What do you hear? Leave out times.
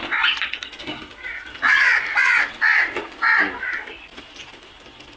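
A flock of house crows cawing: many short, harsh caws overlapping in clusters, with brief lulls between the clusters.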